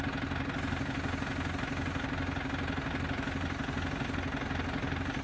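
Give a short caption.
Iveco-Ford 75E14 lorry's four-cylinder diesel engine idling steadily, with an even low pulsing beat.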